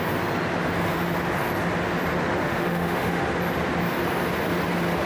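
Toronto subway train (Line 1, Toronto Rocket) standing at the platform after pulling in, giving a steady rushing running noise with a low steady hum.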